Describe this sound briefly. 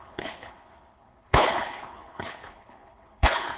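Brothers Pyrotechnics 'In the Mix' nine-shot aerial cake firing.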